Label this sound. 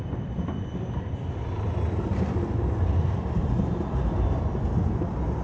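bicycle bell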